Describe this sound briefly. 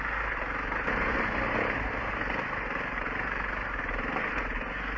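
Enduro dirt bike's engine running at trail pace on rocky ground, heard through a helmet-mounted camera, its level swelling and easing a little as the rider works the throttle.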